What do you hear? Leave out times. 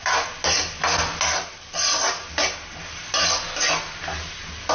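Metal ladle stirring and scraping chopped onions around a metal kadai in quick repeated strokes, with the sizzle of the onions frying in oil.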